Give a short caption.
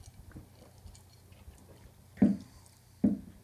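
Small clicks and handling noises of a screw being driven by hand into the bottom edge of a pickup's grille.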